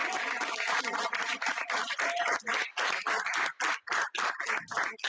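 Audience applauding. The dense clapping thins out over the second half into a few separate claps.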